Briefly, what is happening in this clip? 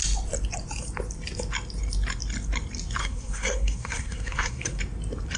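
Close-miked eating of creamy cheese-and-mushroom spaghetti with chicken: steady chewing with many small, irregular wet mouth clicks. A wooden fork works the noodles in a glass dish.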